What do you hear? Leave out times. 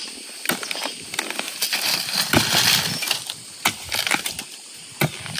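A hand hoe chopping into dry, burnt hillside soil in scattered single strikes.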